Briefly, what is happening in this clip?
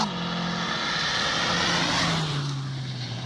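Rally car's engine at high revs, changing gear several times as it comes down a gravel forest stage.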